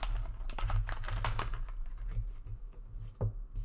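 Thin clear plastic blister pack crackling and clicking as it is peeled off its cardboard backing card and handled. The crackle is dense for about two seconds, then thins to a few scattered clicks.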